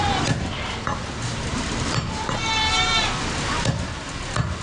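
Heavy butcher's knife chopping goat meat on a round wooden block: about six sharp chops at uneven intervals.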